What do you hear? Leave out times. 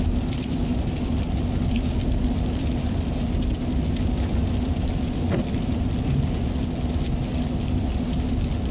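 Steady road and engine noise inside a car's cabin at highway speed, a low rumble throughout, with rain hitting the windshield.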